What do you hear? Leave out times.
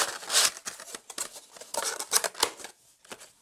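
Cardboard router box and its folded cardboard insert being handled: irregular scraping and rustling of cardboard against cardboard.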